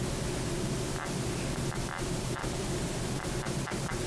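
Sharpie marker writing a signature on paper: about ten short, separate scratching strokes from about a second in, over a steady low background hum.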